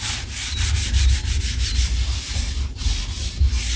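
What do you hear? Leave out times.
A wad of paper towel rubbing and wiping across the greasy steel cooktop of a Blackstone griddle, in repeated strokes with short pauses.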